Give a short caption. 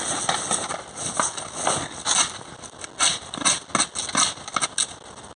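Hand bark-scoring tool scraping and cutting into pine bark in short, irregular strokes, opening a fresh resin-tapping streak on the trunk.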